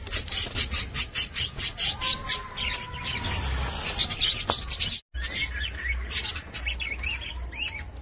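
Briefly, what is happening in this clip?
Budgerigars chirping and chattering in quick, high-pitched runs.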